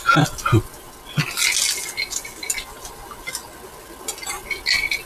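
Eating at a table: scattered clicks and clinks of dishes and cutlery, with chewing of crispy fried chicken.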